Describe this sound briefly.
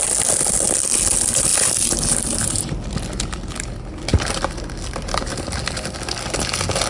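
Clear plastic shrink wrap being torn and peeled off a Blu-ray case: crinkling and tearing with scattered clicks from handling the case.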